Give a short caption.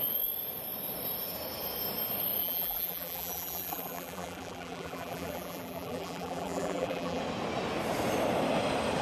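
Empty railroad flatcars rolling steadily past: a continuous rumble of steel wheels on rail, with thin, high wheel squeal coming and going.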